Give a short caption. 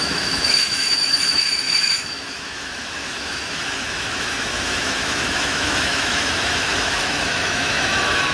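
Passenger train coaches running along the track, heard from an open coach window: a steady wheel rumble with clicks over the rail joints.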